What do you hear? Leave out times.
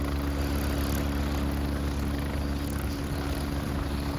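Leonardo AW109SP twin-turbine helicopter running on the pad with its main rotor turning, not yet lifting off. A steady, unchanging drone of rotor and turbine engines.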